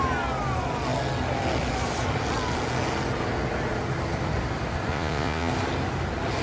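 Combine harvesters' diesel engines running hard together as the machines push and ram each other in a demolition derby, a steady, loud, dense engine noise.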